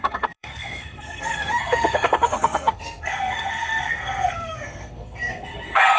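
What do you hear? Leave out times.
Several roosters crowing over and over, calls overlapping, with chickens clucking between the crows. The sound breaks off abruptly a few times.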